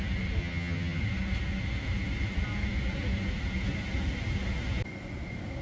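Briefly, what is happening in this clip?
Cabin noise of a parked Boeing 777-300ER airliner.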